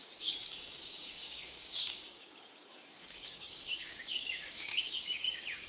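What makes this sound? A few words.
cow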